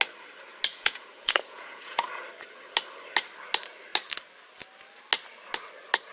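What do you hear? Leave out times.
Axe chopping into a log, a long run of sharp wooden strikes in quick succession, some coming in rapid clusters.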